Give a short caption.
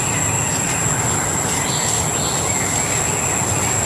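Birds calling over a steady, high-pitched insect drone.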